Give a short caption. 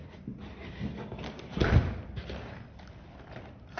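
Bubble wrap and a taped cardboard box being handled and unwrapped: irregular crinkling and rustling.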